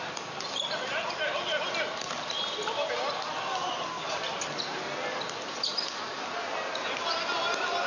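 Players' voices calling out during a five-a-side football game, with sharp thuds of the ball being kicked and bouncing on the hard court.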